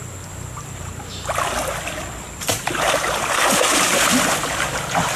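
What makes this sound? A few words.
water splashing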